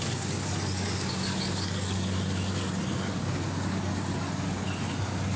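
Rice combine harvester's engine running with a steady, unchanging low hum.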